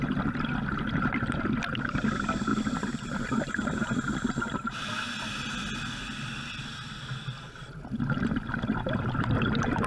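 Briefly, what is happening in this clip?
Scuba diver breathing through an open-circuit regulator, heard up close on the diver's camera: hissing breaths alternating with the bubbling rush of exhaled air.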